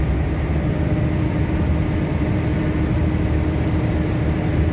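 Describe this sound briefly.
Steady drone of a boat's engine under way, a constant low rumble with a few steady tones, mixed with the rush of water along the hull.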